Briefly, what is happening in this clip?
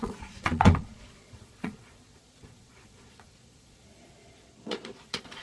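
A few knocks and clicks as a glass carboy is set upside down on a plastic bucket.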